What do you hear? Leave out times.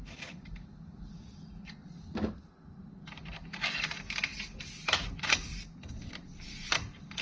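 Plastic mast slugs clicking and rattling as they are pushed by hand through a 3D-printed mast gate in the mast's sail track. The clicks come in several quick runs.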